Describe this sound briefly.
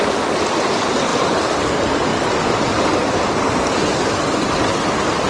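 Mountain stream rushing steadily through rocky riffles, running high and fast with winter storm runoff.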